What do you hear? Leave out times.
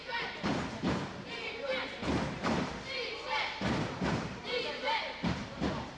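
Wheelchair rugby play in an echoing gym.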